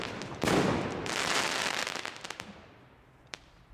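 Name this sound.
firework rockets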